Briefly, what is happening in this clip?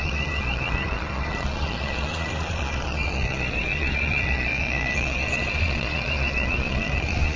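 T-class diesel-electric locomotive idling with a steady low rumble, with a steady high-pitched whine and buzz from its machinery running over it.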